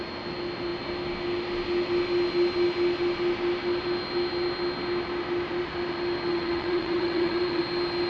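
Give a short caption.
An Airbus A330-300's twin General Electric CF6 turbofans running at taxi idle: a steady jet whine with a constant low hum and a thin high whistle.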